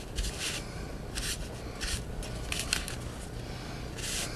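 Soft swishes of a mini iron's soleplate sliding over wax paper and a towel, about five short strokes a second or so apart, as the warm iron reseals the edges of the wax paper.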